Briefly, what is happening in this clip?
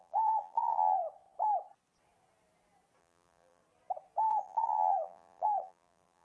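Spotted dove cooing in its clear, whistle-like voice.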